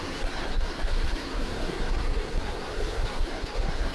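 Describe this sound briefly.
Wind buffeting the microphone and water rushing past the hull of a fishing boat running ahead to pull up its anchor, with a faint steady engine hum underneath. The low buffeting rumble is the loudest part.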